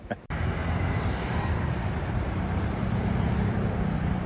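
A few faint clicks, then steady city street traffic noise cuts in abruptly under half a second in: a continuous rumble and hiss of passing motor vehicles.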